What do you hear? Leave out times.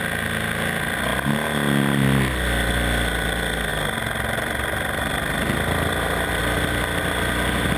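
Onboard sound of a 450 cc single-cylinder four-stroke supermoto engine being ridden hard round a tight track. The revs rise and fall again and again as the rider brakes into corners and accelerates out.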